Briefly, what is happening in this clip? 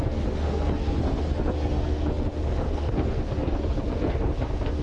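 Boat motor running steadily under way, with wind buffeting the microphone.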